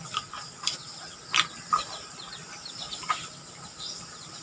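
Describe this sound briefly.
Close mouth sounds of eating soft, juicy soursop flesh.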